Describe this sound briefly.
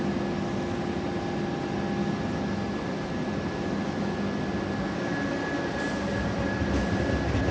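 Machinery of an automatic hot-forging line runs with a steady hum while a red-hot flange ring is rolled on a ring rolling machine.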